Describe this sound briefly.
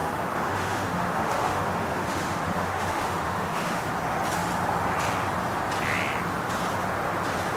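A few crow caws over a steady outdoor background hiss.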